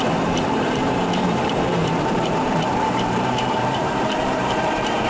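Steady road and engine noise inside a moving car, with a light ticking about twice a second.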